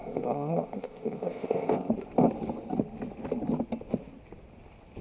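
Footsteps and the rustle and crackle of leaves and stems as people push through dense undergrowth, with a louder knock about two and a half seconds in. A brief wavering voice-like sound comes near the start, and a thin steady high whine runs underneath.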